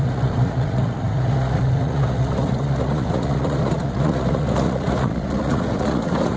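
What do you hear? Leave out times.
Golf cart driving along a dirt woodland trail: a steady low hum from the cart's drive over the rumble of tyres on rough ground, with a few scattered knocks.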